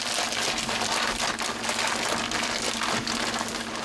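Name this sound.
plastic bag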